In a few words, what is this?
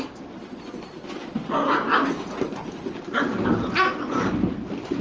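dog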